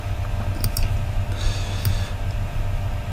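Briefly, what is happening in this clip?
A few faint computer-mouse clicks as elements of a diagram are selected and dragged, over quiet room noise.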